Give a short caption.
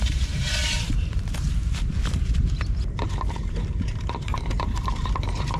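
Wind rumbling on the microphone, with scattered footsteps and small knocks and scuffs on a muddy river bank.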